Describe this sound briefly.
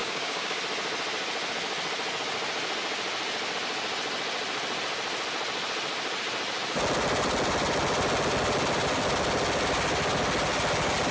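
Belt-fed light machine gun firing long, unbroken bursts of automatic fire, the shots running together into a continuous racket. This is sustained fire that heats the barrel red-hot, with the sound changing abruptly a few times between cuts.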